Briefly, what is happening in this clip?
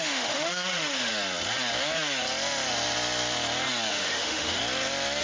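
Husqvarna two-stroke chainsaw limbing a felled red pine.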